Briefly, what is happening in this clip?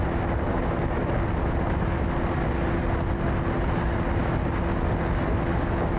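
An engine running steadily under a loud rushing noise.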